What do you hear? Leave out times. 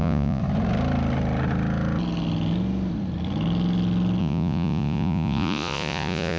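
Off-road race buggy's engine at full throttle, revving up and dropping back again and again as it climbs a steep dirt bank.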